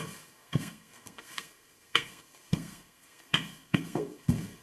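Wooden rolling pin rolling out pizza dough on a countertop, a short soft knock at each stroke at uneven intervals.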